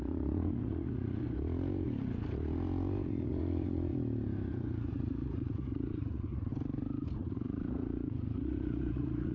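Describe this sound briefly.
Kawasaki KLX pit bike's small four-stroke single-cylinder engine running under way, its revs rising and falling as the rider works the throttle through the gears.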